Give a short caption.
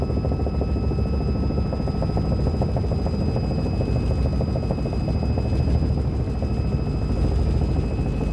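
Light helicopter in flight, heard from inside the cockpit.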